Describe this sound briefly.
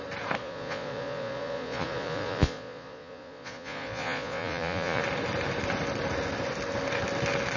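Stick (MMA) welding arc from a Multipro MMA 160 G-KRK inverter welder set to 45 amps. It starts with a few sharp ticks and short bursts as the arc is struck.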